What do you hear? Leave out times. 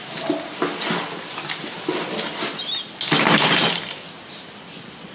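A dachshund rubbing and rolling on carpet, with faint scratchy rustling.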